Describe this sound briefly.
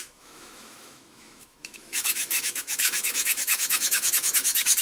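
Hand file scraping across a G10 fibreglass knife scale in quick, evenly spaced short strokes.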